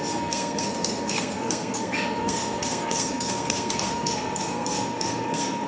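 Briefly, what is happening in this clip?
Potatoes being peeled by hand.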